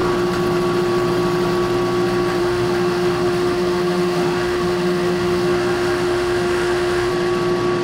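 A faint, steady electrical hum carrying one clear tone, unchanging throughout.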